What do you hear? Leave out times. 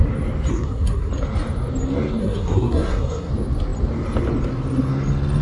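A motor vehicle's engine running, its pitch stepping up and down several times.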